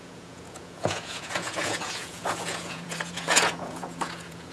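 Paper pages of a paperback coloring book rustling and crackling as a page is turned, starting about a second in, with the loudest crackle about three and a half seconds in.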